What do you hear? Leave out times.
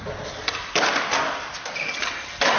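Skateboard wheels rolling on smooth concrete, with repeated sharp clacks and slaps of decks hitting the ground as skaters pop tricks and land.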